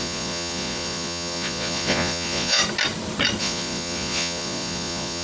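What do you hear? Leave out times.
A few light clicks and taps from small scissors and metal tweezers being handled and set down.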